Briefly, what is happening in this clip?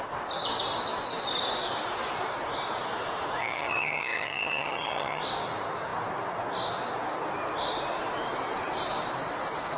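Nature ambience of birds chirping, many short high calls and a few longer high buzzing calls over a steady background hiss.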